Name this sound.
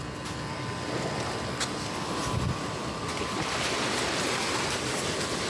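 waves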